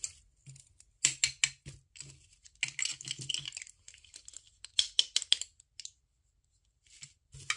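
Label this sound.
plastic toy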